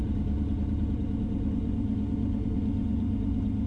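Twin-turbo Lamborghini Huracán V10 idling steadily, heard from inside the cabin; the level stays even throughout with no revving.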